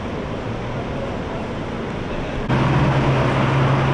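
Street ambience: a steady hiss of distant traffic that steps up suddenly about two-thirds of the way in, where a steady low hum joins it.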